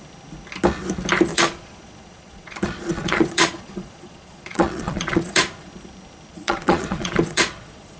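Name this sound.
metal shaper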